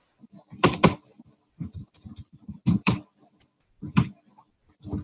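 Computer keyboard typing: a handful of sharp key taps, several in quick pairs, with softer key noise between them and a faint steady hum beneath.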